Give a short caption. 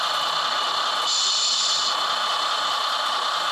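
Radio-controlled model construction machines running: a steady mechanical whir and hiss.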